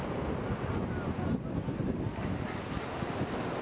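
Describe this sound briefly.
Steady rushing noise of surf on the beach, mixed with wind buffeting the microphone.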